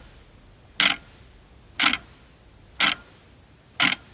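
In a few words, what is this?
clock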